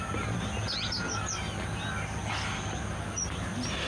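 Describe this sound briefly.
Small birds chirping on and off over a steady low background rumble, with a few sharp clicks.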